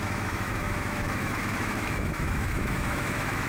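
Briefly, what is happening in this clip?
Komatsu PC200-8MO excavator's diesel engine idling steadily.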